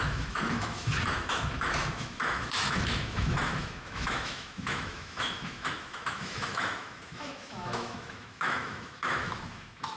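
Table tennis rally: a quick run of sharp pocks as the ball is struck by the bats and bounces on the table, then only a few scattered bounces after the point ends about halfway through.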